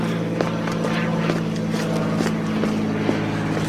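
A vehicle engine running steadily at idle, a constant low hum, with a few faint knocks from handling.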